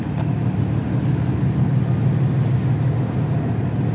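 Steady low rumble of vehicle engines and street traffic.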